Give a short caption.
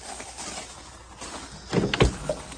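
Handling and movement noises in an old car's cabin: rustling.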